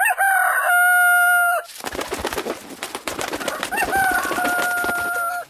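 A rooster crowing twice, each a long held call of about a second and a half with a short rise at the start. Between the crows come many short clucks and chirps.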